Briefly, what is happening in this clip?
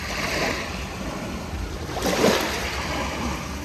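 Water sloshing.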